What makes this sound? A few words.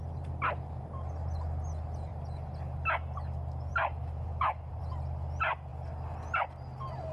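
puppy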